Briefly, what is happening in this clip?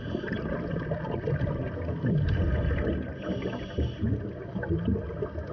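Underwater sound of scuba divers breathing through their regulators.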